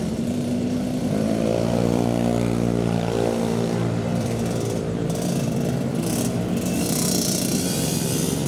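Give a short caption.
Motorcycle engines revving as bikes pass through a bend, their pitch rising and falling as they brake and accelerate.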